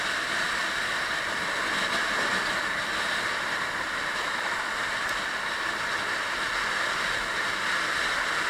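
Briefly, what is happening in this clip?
Motorcycle riding in traffic.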